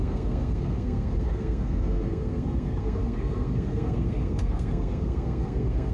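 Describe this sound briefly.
Airbus A320neo cabin noise while taxiing: the engines running at low taxi power, a steady, even rumble heard from inside the cabin.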